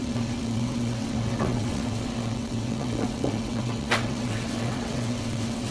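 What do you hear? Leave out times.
A steady machine hum with a low throb that pulses evenly, and a few faint short clicks.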